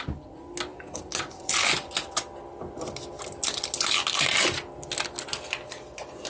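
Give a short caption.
Protective plastic film being peeled off a 3D printer's touchscreen: crackly tearing and crinkling in two main stretches, with scattered clicks.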